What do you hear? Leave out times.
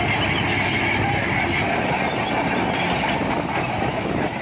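Shantui SD22 crawler bulldozer running under load, its diesel engine going steadily while the steel tracks squeal and clatter as it moves.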